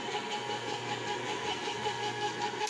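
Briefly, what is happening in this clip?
Hamilton Beach electric can opener running as it turns a steel can and cuts around the lid: a steady motor hum with a fast, even pulse from the rotating can.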